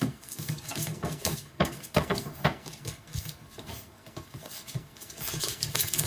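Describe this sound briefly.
A bulldog puppy and a cat tussling on a tile floor.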